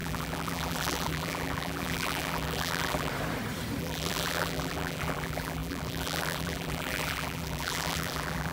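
Wind on the microphone with small lagoon waves lapping, a soft rush of water coming roughly once a second over a steady low rumble.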